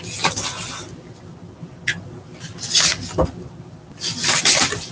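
Paper sewing-pattern envelope rustling as it is handled and turned over: a few short rustles, the longest near the end.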